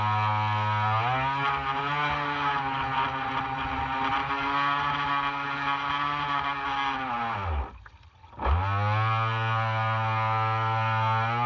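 RC model boat's motor running with a steady whine. The pitch steps up about a second in; around two-thirds of the way through it winds down to a stop for under a second, then spins straight back up to speed.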